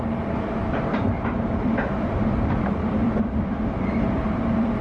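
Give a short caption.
Running sound heard inside the motor car of a JR West 201 series electric train: a continuous rumble of wheels and traction motors on the rails, with occasional knocks from the track. A faint motor whine rises slightly in pitch in the latter part. No chopper-control whine is heard, because this car has no chopper unit.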